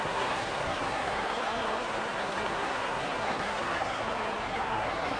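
Steady, even outdoor background hiss of an open tidal shore, with no distinct events.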